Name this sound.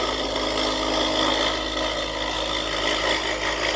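wood lathe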